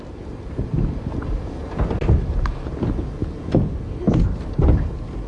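Footsteps on a studio stage floor: irregular low thumps with a few sharp clicks, about one or two a second, as someone walks up onto the stage.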